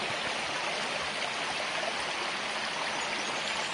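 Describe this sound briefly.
Shallow creek water running steadily over rocks.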